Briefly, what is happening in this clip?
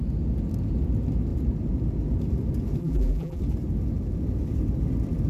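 Airbus A320 decelerating on the runway after touchdown, heard from inside the cabin: a loud, steady low rumble of the engines and the wheels on the runway as the aircraft brakes hard with its ground spoilers raised.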